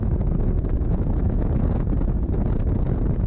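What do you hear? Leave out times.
Wind buffeting hard on the onboard microphone of an open-cockpit Locost 7 at speed, with the car's engine and road noise running underneath.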